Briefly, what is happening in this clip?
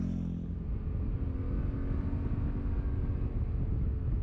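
Motorcycle engine heard from the rider's seat with heavy wind rush.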